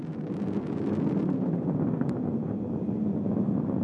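Atlas V rocket in powered ascent, its RD-180 main engine throttled down for max-Q with the solid rocket boosters burning: a steady low rumble that grows a little louder over the first second, with a faint click about halfway.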